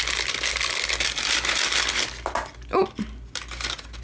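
Small paper gift bag crinkling and rustling as it is handled and opened, dense for the first couple of seconds and then quieter.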